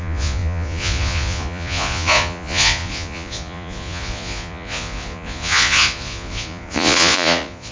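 Footsteps scuffing and crunching on a rubble-strewn concrete floor, a few scattered steps with the loudest crunches near the end, over a low steady rumble.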